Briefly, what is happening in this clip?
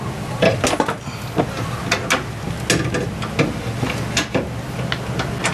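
Irregular clicks, taps and knocks from an aftermarket oil cooler and its mounting hardware being handled and fastened by hand, over a steady low hum.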